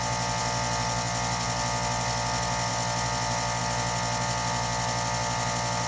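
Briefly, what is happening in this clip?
Light clicking and scraping of a screwdriver turning the pressure switch's adjustment screw.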